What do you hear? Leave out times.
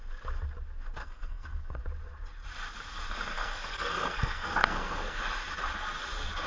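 Fire hose nozzle spraying water in two long hissing bursts.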